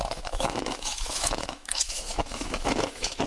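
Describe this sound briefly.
Thick freezer frost being scraped and crunched: a continuous, busy run of crisp crackles and scrapes.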